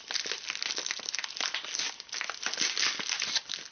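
Silver foil bubble-lined anti-static bag crinkling as it is handled, a dense run of irregular crackles.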